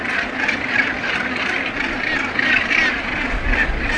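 Northern gannet colony calling: a steady din of many overlapping harsh calls from a crowd of birds.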